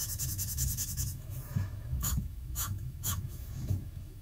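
Sharpie metallic marker's felt tip scribbling quickly back and forth on paper, filling in a block of colour, then three separate quick strokes drawing lines about halfway through.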